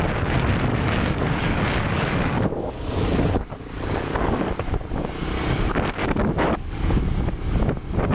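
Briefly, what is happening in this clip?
Motorcycle running as it rides along, with wind rushing over the microphone.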